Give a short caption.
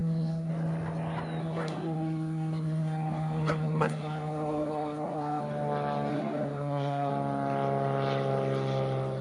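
Engine drone of a propeller airplane passing overhead, steady and loud.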